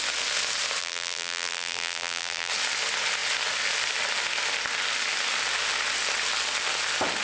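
Freshly washed red amaranth leaves hitting hot oil in a nonstick pan, setting off a loud, steady sizzle and crackle as they are tipped in and stirred with a spatula.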